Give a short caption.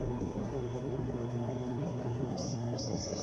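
Soft dough being kneaded by gloved hands in a bowl, faint under a steady low room hum.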